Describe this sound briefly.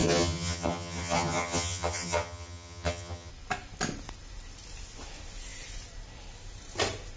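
Irregular clicks, taps and knocks of hard plastic and metal parts being handled and snapped together as the rotary operating handle and its extension shaft are fitted to a moulded-case circuit breaker.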